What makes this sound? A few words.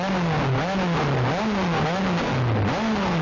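race car engine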